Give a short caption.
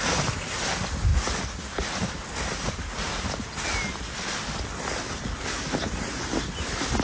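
Footsteps of a person walking through tall pasture grass.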